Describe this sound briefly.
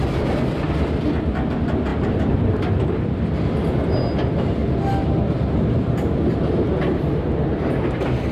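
Freight train boxcars rolling past close by, their wheels clicking over the rail joints, with wheel squeal now and then.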